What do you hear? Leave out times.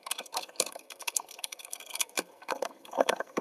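Water splashing and dripping in a kitchen drain during high-pressure drain cleaning.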